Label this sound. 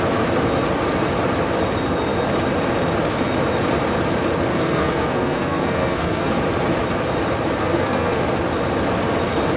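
train horn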